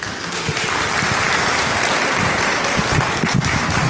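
A congregation applauding: the clapping starts abruptly and keeps up steadily.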